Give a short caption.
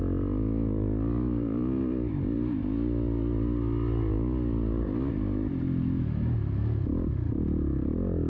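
Motocross bike engine heard from on board, revving hard and easing off again and again, its pitch rising and falling with each throttle and gear change as it pulls through deep sand.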